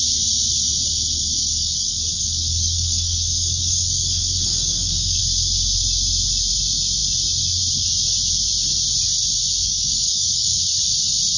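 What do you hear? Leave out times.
Steady, dense high-pitched insect chorus.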